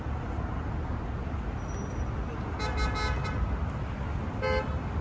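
Road traffic rumbling steadily, with a car horn tooting in a quick run of short blasts about three seconds in and another short horn blast near the end.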